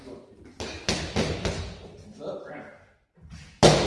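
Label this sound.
focus mitts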